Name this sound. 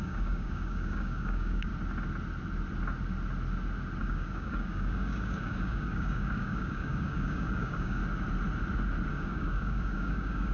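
SUV engine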